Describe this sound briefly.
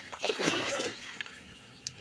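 Shallow, muddy stream water splashing and trickling as it is stirred by hand and a mesh fishing net.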